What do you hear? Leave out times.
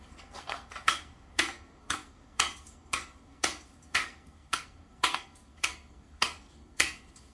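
A metal tool repeatedly striking and chipping at ice on paving.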